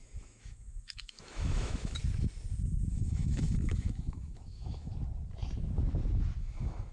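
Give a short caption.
Low rumble on the microphone that comes and goes.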